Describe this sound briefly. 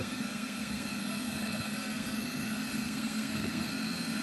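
Eurocopter AS350 B2 Ecureuil helicopter's Turbomeca turboshaft engine and main rotor running on the ground.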